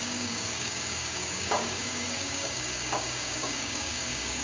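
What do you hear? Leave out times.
A steady hiss with scattered light metallic clicks and knocks as the metal mould parts are handled and fitted.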